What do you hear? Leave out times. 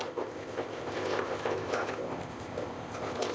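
Buttered buns toasting on a flat-top griddle, sizzling, with repeated clicks and scrapes of a metal spatula and masher on the steel, over a steady low mechanical hum.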